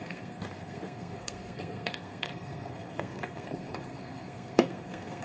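Scattered small clicks and taps over a steady faint hum, with louder clicks about four and a half seconds in and again shortly after.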